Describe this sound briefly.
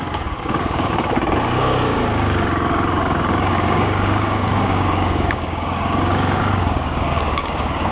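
BMW G650X Challenge single-cylinder motorcycle engine idling steadily.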